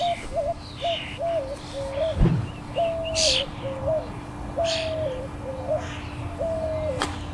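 A bird calls over and over in short whistled notes, each holding its pitch and then dropping, with a faint steady hum underneath. There is a dull thump about two seconds in, and near the end the sharp click of a golf club striking the ball on a chip shot.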